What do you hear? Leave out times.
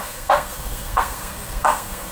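Chalk writing on a blackboard.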